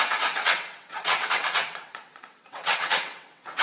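Lemon rind being grated on a flat metal hand grater: quick rasping strokes in three short runs, with brief pauses between them.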